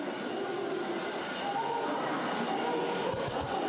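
Tracked rescue robot's drive motors and crawler tracks running steadily as it moves over boards.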